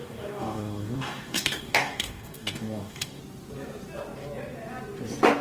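Sharp metallic clicks and knocks from wheel-weight pliers gripping and prying a clip-on balance weight off the lip of an aluminium wheel rim, a few scattered strikes with the loudest near the end.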